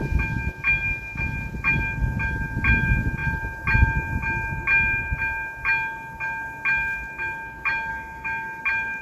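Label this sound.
crossing bell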